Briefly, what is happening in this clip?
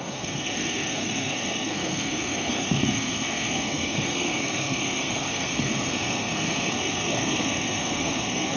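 Small steam launch letting off steam.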